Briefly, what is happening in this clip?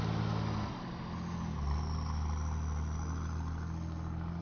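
Four-wheel-drive vehicles driving past close by over a rutted sandy track, their engines revving up and down.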